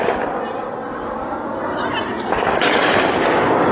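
Warplane's jet roar overhead, swelling from about halfway through, with a few sharp cracks near the start and about halfway.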